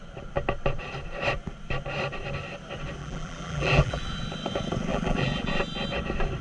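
Crackling, scraping rub noise on the microphone over a low rumble, recorded from a moving motorbike in street traffic.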